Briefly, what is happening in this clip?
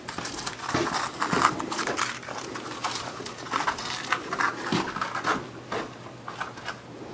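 Irregular rustling and scratching of a bundle of coarse warp yarn being handled and gathered through the hands.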